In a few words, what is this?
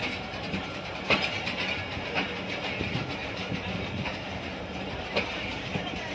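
train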